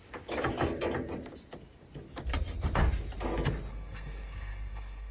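Rustling of a power cord being handled, then a sharp click about two and a half seconds in as the plug goes into a wall socket. A small refrigerator's compressor then runs with a faint, steady low hum, barely audible.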